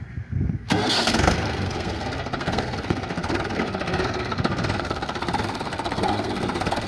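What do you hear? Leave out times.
Mahindra 575 DI tractor's four-cylinder diesel engine.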